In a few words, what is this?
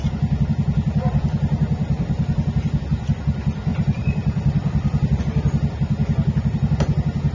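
engine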